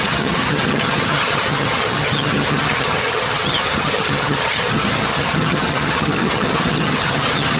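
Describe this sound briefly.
Many honeybees buzzing in the air around a colony being opened up in a wall: a steady hum, with a few knocks and scrapes as pieces of siding are pried off and handled.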